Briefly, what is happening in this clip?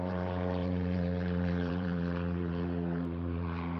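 A 1975 Mooney M20F's four-cylinder Lycoming engine and propeller running at takeoff power.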